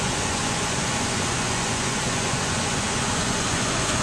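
Hyundai Sonata's air-conditioning blower running on maximum inside the cabin: a steady hiss of air at a constant level.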